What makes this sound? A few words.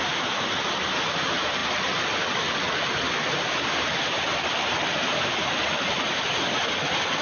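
waterfall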